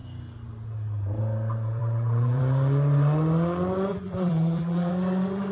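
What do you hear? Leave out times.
A racing car's engine accelerating hard up the hill, its revs climbing steadily.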